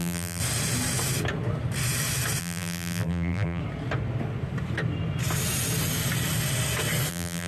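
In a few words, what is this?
aerosol spray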